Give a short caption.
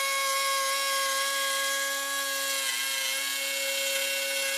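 High-speed electric power tool motor running steadily with a high whine.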